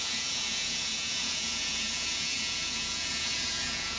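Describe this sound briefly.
Compressed air hissing out of an air compressor tank's drain valve as the tank is bled down. The hiss is very loud and steady.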